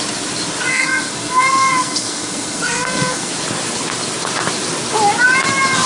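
Cat meowing: a few short, high mews, then a longer one near the end that rises and holds, with a few sharp clicks in between.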